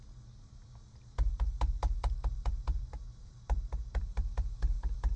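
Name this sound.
knocking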